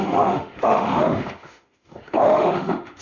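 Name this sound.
dog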